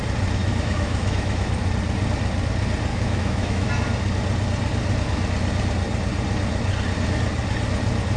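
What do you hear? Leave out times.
A Harley-Davidson Electra Glide's 1690 cc V-twin idling steadily.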